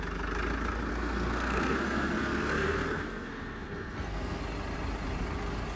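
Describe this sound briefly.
Tractor engine running steadily at idle, a low rumble.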